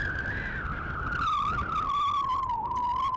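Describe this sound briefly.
Wind rushing over a camera microphone during a tandem paraglider flight.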